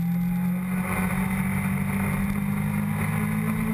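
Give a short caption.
A few knocks and clatters.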